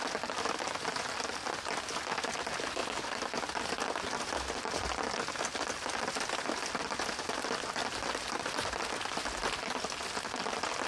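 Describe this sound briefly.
Campfire of small sticks and twigs crackling steadily with many small pops.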